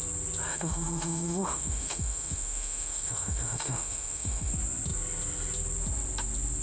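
Insects chirping in a steady, unbroken high-pitched drone.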